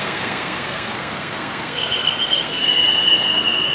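Street traffic noise, with a shrill steady tone sounding twice in the second half: a short blast, then a longer one.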